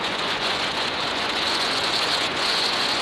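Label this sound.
wind noise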